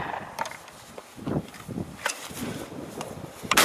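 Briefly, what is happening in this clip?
Shotguns firing at thrown clay targets.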